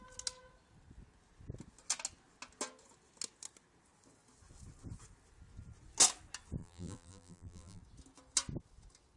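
A dog mouthing and biting an aluminium beer can, giving irregular sharp clicks and clanks of the can, the loudest about two-thirds of the way through.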